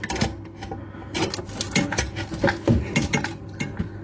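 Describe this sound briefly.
Irregular small metallic clinks and taps of a basin mixer tap's metal fittings and tools being handled while the tap is fitted under the basin.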